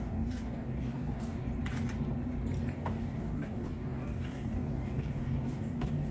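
Close-up chewing of a hard-shell taco: wet mouth sounds with scattered small crunches and clicks.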